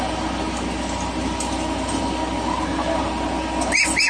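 Steady background hum, broken near the end by two quick, high-pitched chirps about a quarter second apart.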